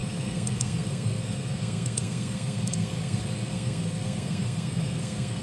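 Steady low room hum with a few faint paired clicks from a computer mouse, four times over the stretch.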